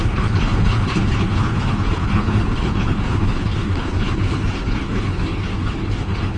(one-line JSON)
{"title": "Recordings in a Fatsia, Malvern, Worcestershire, UK - Steam Engine Passes", "date": "2021-07-31 16:07:00", "description": "Strangely a steam engine drove up the road so I put out the mics and another one came by.\nMixPre 6 II with 2 x Sennheiser MKH 8020s protected in a home made windjammer.", "latitude": "52.08", "longitude": "-2.33", "altitude": "120", "timezone": "Europe/London"}